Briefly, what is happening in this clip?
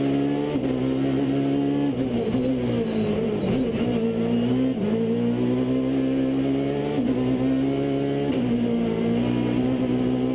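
Citroën Xsara Kit Car's two-litre four-cylinder rally engine heard inside the cabin at racing pace, revs repeatedly climbing and falling through quick gear changes.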